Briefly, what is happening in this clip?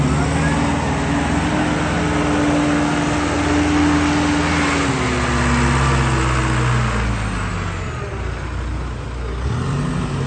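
Diesel engine of a Gehl telehandler revving up and easing back in about four long swells as it pushes a dead John Deere Model A tractor along on its forks.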